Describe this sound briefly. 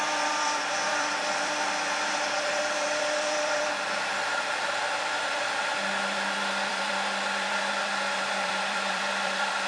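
CNC wood router running steadily as it carves, a continuous rushing machine noise with a steady high whine.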